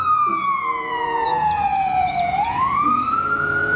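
Ambulance siren sounding a wail: one long tone that slowly falls in pitch over about two and a half seconds, then rises back up.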